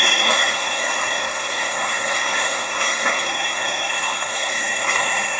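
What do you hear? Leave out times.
Freight train cars rolling past with a steady rolling clatter of steel wheels on rail.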